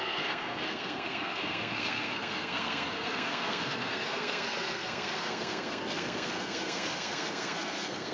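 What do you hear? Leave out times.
Twin-engine jet airliners climbing out overhead, their engines giving a loud, steady rush with slowly falling and rising tones as each plane passes.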